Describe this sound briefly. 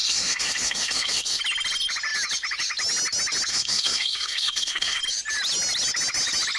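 Many small forest birds chirping and calling together in a dense, continuous chorus.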